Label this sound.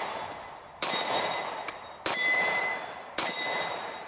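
pistol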